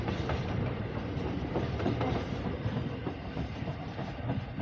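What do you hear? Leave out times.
Freight train's wagons rolling past, their wheels clacking over rail joints at uneven intervals over a steady rumble.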